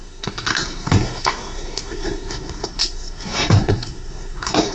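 Irregular light clicks and taps of a small screwdriver and loose screws against the plastic housing of a Dyson soft roller cleaner head as its screws are backed out, with two sharper knocks near the end.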